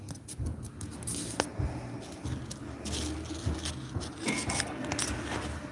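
Handling noise from a phone held in the hand: scattered light clicks and rustles over a low steady hum.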